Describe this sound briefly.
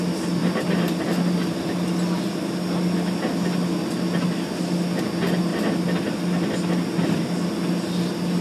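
Engines of a small regional airliner running at low power during taxi, heard inside the cabin: a steady low drone that slowly wavers, over an even rush of cabin noise.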